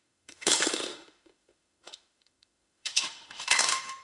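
Hard plastic toy pieces clattering and rattling against a plastic toy Ferris wheel in two bursts, each about a second long, with a few single clicks between them.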